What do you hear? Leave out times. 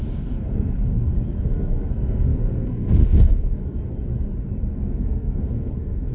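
Steady low rumble of a moving vehicle's engine and tyres on the road.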